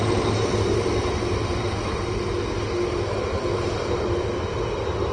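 Boeing 747-400's four jet engines running at taxi power as the jumbo jet rolls past and turns away: a steady whine over a low rumble, slowly fading.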